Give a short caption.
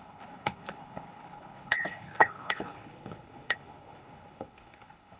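A metal fork clinking and tapping against cookware while tofu pieces are floured.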